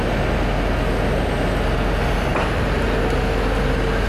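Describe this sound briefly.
TIG welding arc on a steel pipe joint: a steady hiss over a low, even hum.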